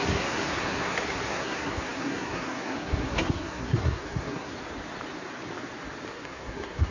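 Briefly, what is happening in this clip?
Snowmelt water running along a concrete roadside drainage channel, a steady hiss that slowly fades, with a few soft footsteps.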